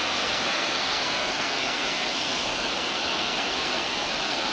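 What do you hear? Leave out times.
Steady rush of water pouring down a concrete dam spillway, an even, unbroken noise of falling white water.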